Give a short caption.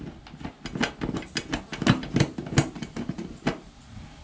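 Irregular clicks and taps of the plastic access cover on a Whirlpool electric water heater being screwed back into place by hand.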